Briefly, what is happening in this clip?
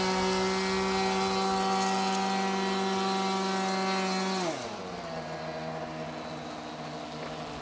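Petrol engine of a giant RC Piper Cub model plane flying overhead, its propeller buzzing at a steady pitch.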